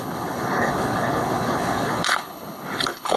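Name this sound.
toy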